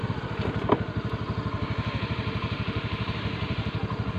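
Motorcycle engine running at low revs, with a steady, evenly pulsing putter as the bike is ridden slowly over a rough dirt road.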